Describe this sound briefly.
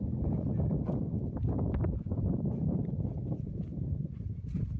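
Wind buffeting the microphone, with a hiker's footsteps on a grassy trail.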